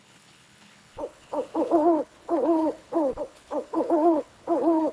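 A rapid run of about a dozen short hoots, each bending up and down in pitch, starting about a second in and coming in quick clusters.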